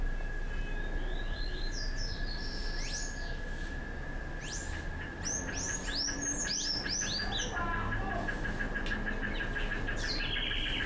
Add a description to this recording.
Esta gravação foi feita as 8 horas da manha, no quintal residencial localizado no centro da cidade de Cruz Das Almas Recôncavo da Bahia. O aparelho realizado para a captação de audio foi um PCM DR 40.